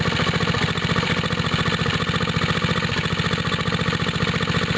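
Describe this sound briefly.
Small single-cylinder air-cooled engine of a belt-driven water-pump rig running steadily on a cold start. The engine has a leaking head gasket and has lost some compression.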